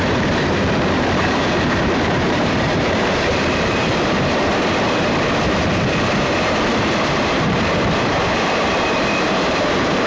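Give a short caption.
Freight cars of a Union Pacific manifest train rolling past close by: a loud, steady noise of steel wheels on rail that holds unchanged throughout.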